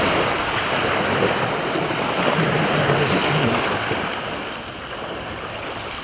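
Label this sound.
waves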